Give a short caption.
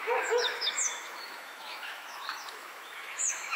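Small birds chirping outdoors: many short chirps and quick falling twitters throughout.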